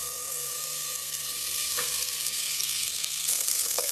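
A cube of butter sizzling as it melts in a hot pot: a steady hiss, with a couple of light clicks, one about two seconds in and one near the end.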